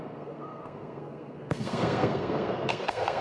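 Fireworks display: the rumble of earlier bursts dies down, then a sharp bang about one and a half seconds in is followed by crackling and a quick run of sharp cracks.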